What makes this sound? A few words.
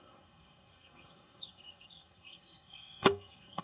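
bow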